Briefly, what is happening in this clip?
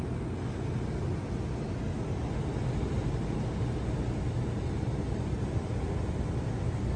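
Toyota Innova engine running at a raised idle of about 1,500 rpm with its radiator cooling fan spinning hard, a loud steady rushing.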